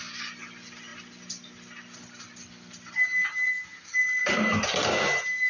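Kitchen smoke alarm going off, set off by breakfast cooking on the stove: a steady high-pitched tone that starts about two and a half seconds in and sounds in long beeps with short gaps. About a second after it starts there is a loud burst of rushing noise.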